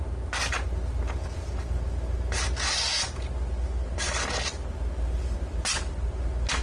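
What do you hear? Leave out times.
Knife blade slicing through paper, the factory edge of a Shirogorov F111 copy flipper knife.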